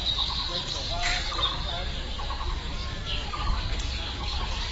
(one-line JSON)
{"title": "嘉義公園槌球場, Chiayi City - in the Park", "date": "2017-04-18 11:04:00", "description": "in the Park, birds sound", "latitude": "23.48", "longitude": "120.47", "altitude": "58", "timezone": "Asia/Taipei"}